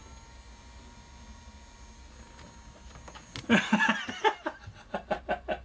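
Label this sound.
bubble machine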